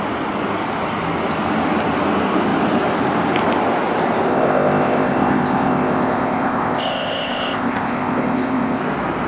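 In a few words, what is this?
subway train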